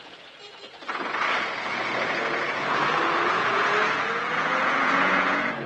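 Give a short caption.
Leyland single-deck bus engine running, its pitch falling and rising as it changes speed.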